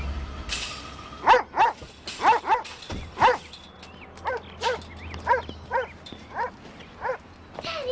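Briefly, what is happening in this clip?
A car pulling up.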